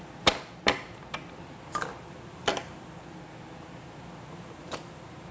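A few sharp knocks and clicks, the two loudest about half a second in and a last one near the end: a deck of punched cards being squared up and loaded into the IBM 082 card sorter's feed hopper. The sorter itself is not running.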